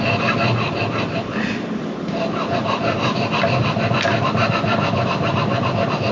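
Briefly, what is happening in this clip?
Wire cake leveler sawing back and forth through a sponge cake, a steady rubbing noise.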